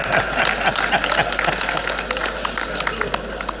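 An audience applauding, many hands clapping densely at first and thinning out toward the end.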